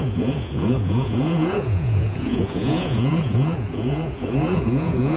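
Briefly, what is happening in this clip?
Jet ski engine running at speed.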